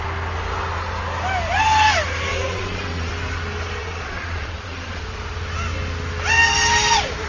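EMAX Hawk 5 racing quadcopter's brushless motors and propellers whistling while running on a 3S battery. Two throttle bursts, about one and a half seconds in and near the end, each rise in pitch, hold briefly and fall back, over a steady low rumble.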